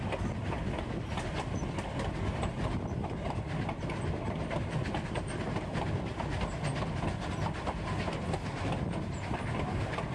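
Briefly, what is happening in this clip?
Narrow-gauge train cars rolling along the track, heard from aboard: a steady rumble and rattle, with irregular light clicks from the wheels.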